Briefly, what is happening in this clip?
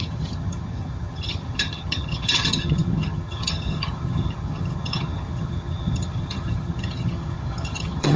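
Scattered metallic clinks and knocks as a trampoline's steel enclosure pole and its bolts are handled and fitted against the frame leg.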